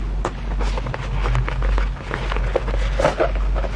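Hands handling and unfolding Louis Vuitton Kirigami coated-canvas pouches: a sharp tap about half a second in, then a run of soft clicks and rustles, over a low steady hum.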